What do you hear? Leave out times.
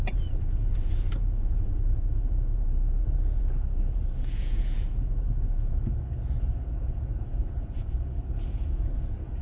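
Low, steady rumble of a car with its engine running, heard from inside the cabin.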